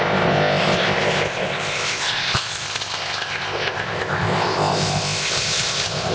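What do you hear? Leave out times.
Engine of an antique pre-1910 board-track racing motorcycle running at speed as it laps a dirt track.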